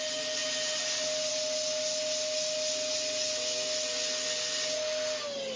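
DATRON high-speed milling spindle running with a steady high whine while its end mill cuts a metal flange, with a dense hiss of cutting over it. Near the end the whine slides down in pitch and the cutting hiss drops away as the spindle winds down.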